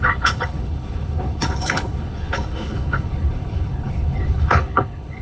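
Wooden jig blocks and a screwdriver handled on a plywood workbench: scattered light clicks and knocks, the sharpest one about four and a half seconds in as the screwdriver is put down on the bench.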